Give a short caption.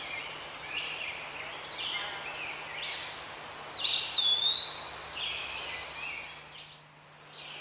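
Several birds singing and chirping.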